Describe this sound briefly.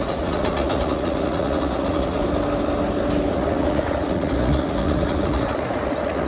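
Engine of a small parked truck idling steadily, a constant hum.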